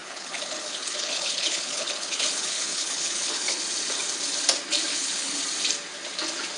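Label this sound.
faucet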